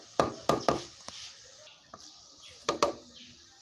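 Wooden spoon knocking against the side of an aluminium pot while stirring rice and egg: a quick run of sharp knocks in the first second, then two more close together about three seconds in.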